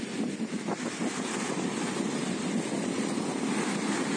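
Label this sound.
sea waves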